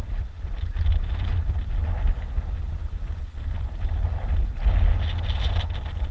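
Wind buffeting an action camera's microphone, a steady, uneven low rumble, with rustling and scraping from the climber's gloved hands and clothing against the rock.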